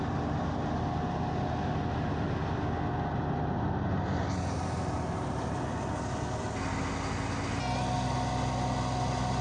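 Tractor-driven wheat thresher running at working speed: a continuous mechanical drone with a steady whine over it. The tone shifts slightly a few times.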